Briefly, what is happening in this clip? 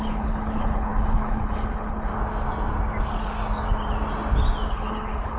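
Distant hum of an RC model Cessna's motor and propeller in steady flight at about half throttle.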